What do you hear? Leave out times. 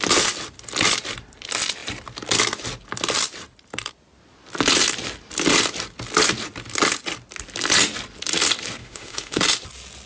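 Hands squeezing, stretching and poking slime, making runs of crackling, crinkling and tearing sounds in quick bursts.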